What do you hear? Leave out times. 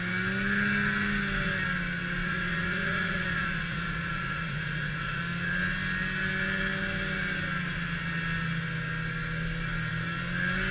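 Snowmobile engine running under way, its pitch rising and falling with the throttle.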